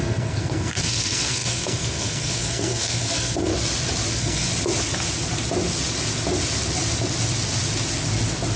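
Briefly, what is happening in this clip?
Chopped garlic and onion sizzling in oil in a nonstick wok, with a spatula knocking and scraping against the pan.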